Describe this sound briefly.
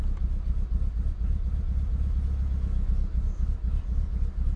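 Mitsubishi Lancer Evolution VIII's 2.3-litre stroker 4G63 turbocharged four-cylinder idling steadily. It is heard from inside the cabin as a low, even rumble.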